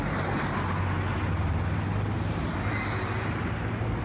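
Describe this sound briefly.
Road traffic passing a street intersection.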